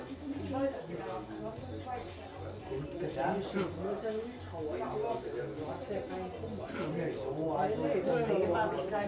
Essen-Karnap, Deutschland - alt carnap
alt carnap, karnaper str. 112, 45329 essen
Essen, Germany